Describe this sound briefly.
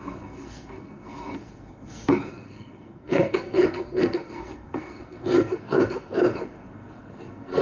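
Scissors cutting through stretch net lace fabric on a table: runs of rapid snipping strokes, separated by a few single sharp clicks.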